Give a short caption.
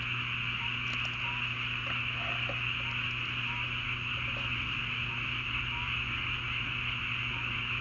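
A dense, steady chorus of many frogs calling together.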